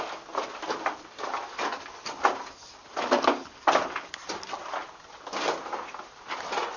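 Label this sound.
footsteps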